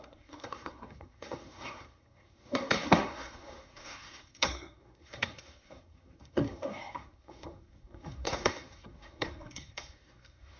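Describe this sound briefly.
Scattered metallic clinks, clicks and clanks of a breaker bar and hand tools working on a Lexus LS400's rear brake caliper bracket bolts and caliper.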